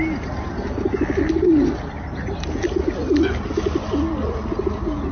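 Feral pigeons cooing, several low, pulsing coos in overlapping bouts that come and go every second or so.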